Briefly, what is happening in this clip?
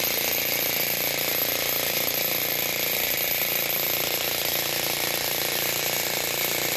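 Handheld electric demolition hammer breaking up a cement-concrete road surface.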